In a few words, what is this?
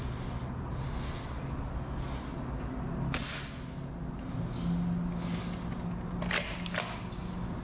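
salt gun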